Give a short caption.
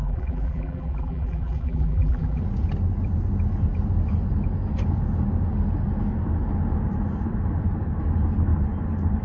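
Road noise inside a moving car's cabin: a steady low rumble of engine and tyres.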